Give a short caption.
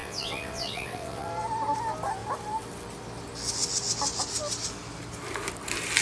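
Backyard hens, Plymouth Barred Rocks among them, softly clucking as they peck at scattered feed.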